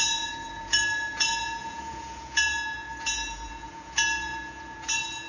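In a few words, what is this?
level crossing bell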